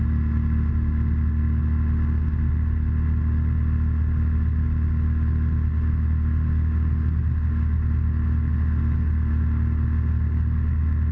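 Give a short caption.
BMW R1200C's boxer twin engine running steadily as the motorcycle cruises along the road, with wind and road noise.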